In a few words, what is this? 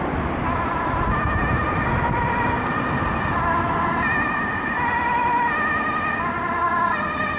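ambulance siren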